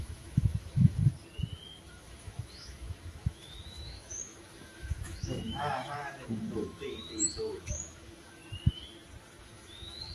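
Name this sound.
bird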